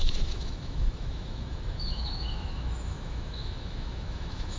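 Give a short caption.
Small songbirds chirping and trilling in the background over a steady low hiss.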